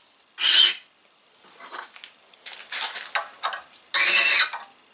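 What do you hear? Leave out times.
Home-made 9/16 x 8 Acme tap cutting a thread in a brass nut, turned by hand in short strokes.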